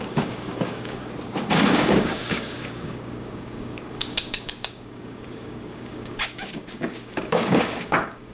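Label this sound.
cardboard box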